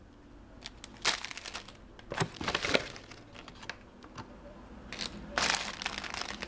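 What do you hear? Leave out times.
Plastic food packaging crinkling and rustling in irregular bursts as ingredient packets and bags are handled, with quieter gaps between.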